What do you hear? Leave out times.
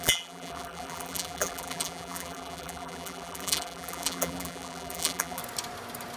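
Ratcheting service valve wrench clicking in short runs as the king valve on a refrigeration receiver is front-seated, over the steady hum of the running refrigeration compressor. Front-seating the king valve blocks the liquid line so the compressor pumps the refrigerant out into a recovery tank.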